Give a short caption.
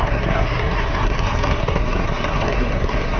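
Container handler's diesel engine running steadily.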